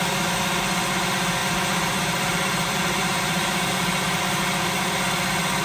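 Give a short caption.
Electric food processor motor running steadily at constant speed, its blade chopping raw boneless chicken with onion, bread and spices into a fine mince.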